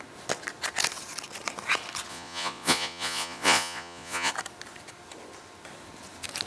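Small irregular clicks and crackles of hands handling small items, the loudest click just before three and a half seconds in.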